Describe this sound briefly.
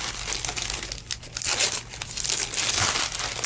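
Foil trading-card pack wrappers crinkling and tearing as packs are ripped open by hand, in repeated bursts of bright crackle.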